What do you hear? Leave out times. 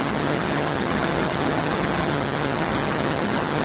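Whitewater rapids rushing over and between granite boulders in a mountain stream at heavy flow: a steady, even rushing of water with no change in level.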